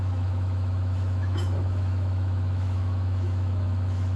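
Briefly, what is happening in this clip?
Steady low engine-like hum from idling train equipment alongside the standing train.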